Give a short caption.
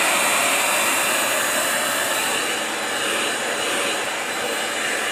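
Corded handheld vacuum cleaner running steadily, a rushing whine whose pitch wavers as the nozzle is worked over the floor, sucking up cat litter and scratching-post debris.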